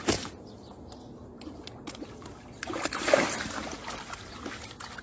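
Water lapping at a rocky shore, with a louder splash about three seconds in as a cat paws into the shallow water.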